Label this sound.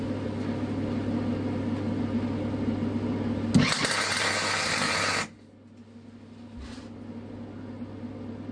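welder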